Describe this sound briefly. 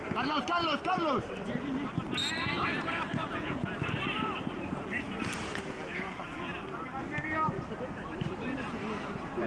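Shouts and calls of footballers during play, with no clear words, over open-air background noise. A few sharp knocks of the ball being kicked stand out.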